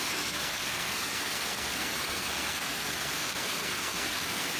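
Steady rushing and splashing of water from a stone fountain.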